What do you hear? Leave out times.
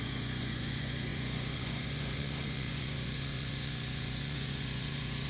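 A steady, unchanging low mechanical hum from a running machine.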